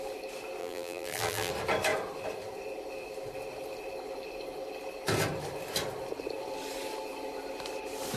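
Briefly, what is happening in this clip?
Knocks and clunks of hands and parts being handled inside an opened clothes dryer cabinet.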